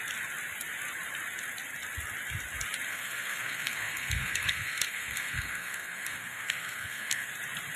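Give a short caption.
Heavy wind-driven rain falling steadily: a constant hiss with scattered sharp taps of drops.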